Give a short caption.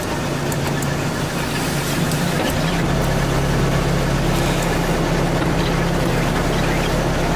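A motor vehicle's engine idling steadily.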